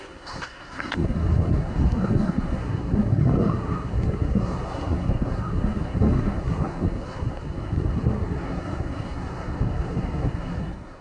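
Wind buffeting the microphone in a low, rumbling roar, with water rushing along the hull of a sailboat under way. The noise drops out abruptly near the end.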